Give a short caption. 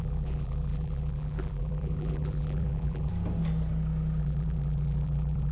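Old telehandler's engine idling steadily as it warms up on a cold snowy morning.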